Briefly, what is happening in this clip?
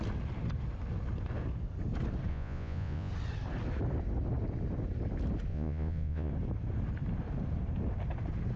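Wind rushing over the microphone of a mountain bike descending a rough dirt trail, with frequent knocks and rattles from the bike jolting over the ground.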